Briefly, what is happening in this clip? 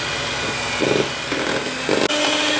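Electric hand mixer (King) running at a steady speed, its beaters whisking runny chocolate cake batter, with a faint steady motor whine and a few short louder bumps.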